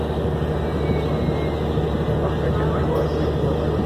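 A river ferry's engine running under way with a steady low drone, with faint voices in the background.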